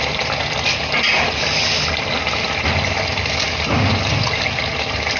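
Black-eyed bean curry simmering in a pan, a steady bubbling hiss of the gravy, with a soft thump about three and a half seconds in.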